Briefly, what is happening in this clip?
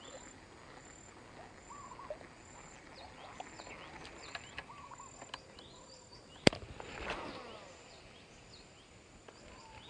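Insects and birds calling at the edge of a plantation canal.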